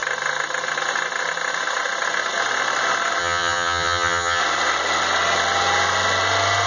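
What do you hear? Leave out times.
2001 Toyota Corolla engine running at idle with a knocking rattle, which the owner puts down to the power steering pump.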